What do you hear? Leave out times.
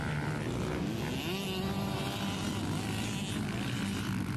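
Several pit bike engines revving hard, overlapping, their pitch climbing and dropping again and again through gear changes as the bikes accelerate and go past.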